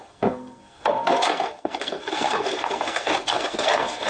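Air fryer drawer set down on the counter with a couple of short knocks, then a cardboard packaging box being opened and handled, with rustling and scraping from about a second in.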